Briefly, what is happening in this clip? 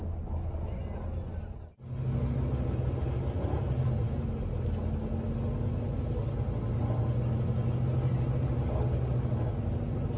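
Volvo B9TL double-decker bus's diesel engine and Voith automatic gearbox heard from inside the upper deck, running under load as the bus drives.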